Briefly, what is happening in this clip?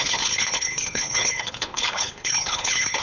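Homemade wood-and-wire kinetic sculpture in motion, its wire cranks and wooden wheels rattling and clicking continuously.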